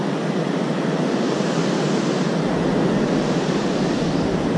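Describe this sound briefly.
Steady wash of surf.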